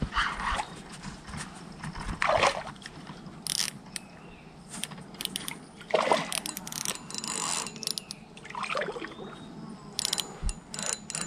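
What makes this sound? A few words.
fishing lure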